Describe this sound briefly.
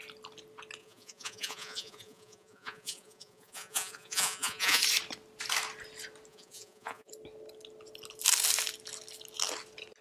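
Chewing and crunching of crisp butter masala dosa: irregular bites and crunches with a louder cluster now and then, over a faint steady hum.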